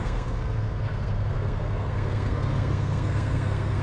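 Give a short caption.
In-cab drone of a Peterbilt 379's CAT C15 inline-six diesel running steadily at road speed, with tyre and road noise.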